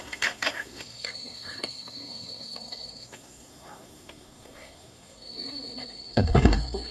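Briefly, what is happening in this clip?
Rustling and clicking as gear is handled on a bamboo floor.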